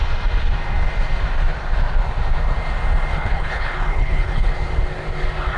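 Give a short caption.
Jet airliner's engines running, a steady low rumble with a faint, even whine above it.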